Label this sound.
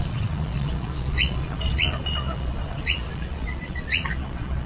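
lorikeet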